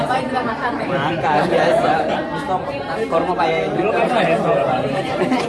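Several people talking at once in a large room: indistinct, overlapping chatter.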